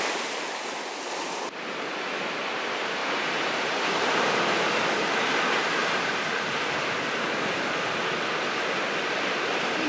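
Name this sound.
ocean waves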